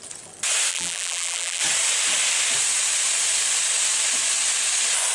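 Chunks of beef searing in hot oil in a pot: a loud, steady sizzle that starts abruptly about half a second in, with a few faint knocks.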